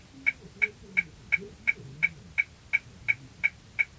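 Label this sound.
turn signal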